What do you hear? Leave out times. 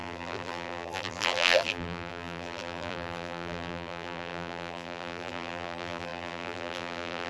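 Steady rush of a flowing spring-fed stream.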